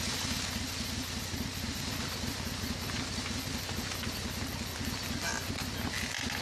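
Steady low rumble that flutters rapidly, with a fading hiss, in the aftermath of an explosion; a few short crackles come in the second half.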